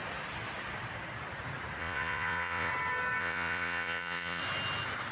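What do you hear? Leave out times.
Steady road traffic noise.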